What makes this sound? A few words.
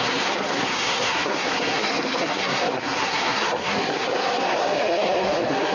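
freight train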